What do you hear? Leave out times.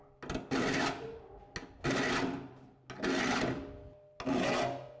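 A saw file rasping in the gullets of a rip hand saw's teeth as they are sharpened, filed straight across with no fleam.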